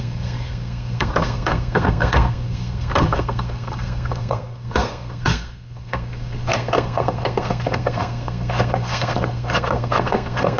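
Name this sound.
power drill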